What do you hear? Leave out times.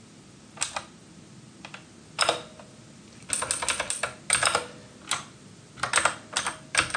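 Computer keyboard keystrokes.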